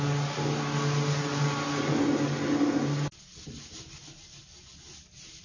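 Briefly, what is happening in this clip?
Festool random orbital sander running with its dust-extraction hose attached, the pad buzzing steadily across a wooden frame.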